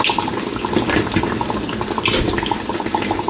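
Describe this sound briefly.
Besan-battered potato pakoras frying in a shallow pan of hot oil: a faint, steady sizzle and bubbling. A few light clicks are scattered through it.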